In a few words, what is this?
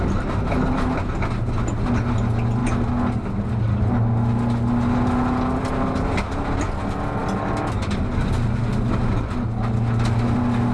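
rally car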